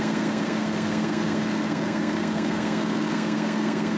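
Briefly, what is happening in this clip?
Front-loading washing machine running a 60 °C wash, a steady hum that holds one pitch without change.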